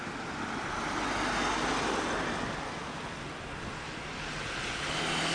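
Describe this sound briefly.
Boeing 777-300ER on final approach.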